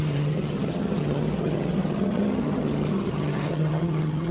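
Ford Super Duty pickup's diesel engine revving hard as its mud tires spin in slick mud. The truck is stuck in two-wheel drive. The engine speed rises and falls a couple of times, then holds steady under load.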